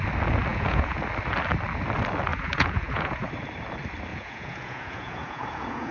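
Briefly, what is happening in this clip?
Wind rushing over the microphone with passing road traffic.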